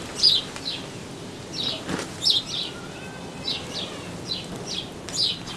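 Small birds chirping: short, high, falling chirps repeated irregularly, over a low outdoor background. There is a soft thump about two seconds in.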